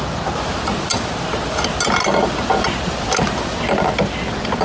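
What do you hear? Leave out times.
Irregular clicks, taps and scrapes of a screwdriver and screws against the sheet-metal housing of an automatic float valve as it is assembled by hand.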